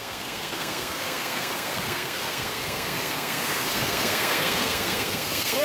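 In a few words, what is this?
sea waves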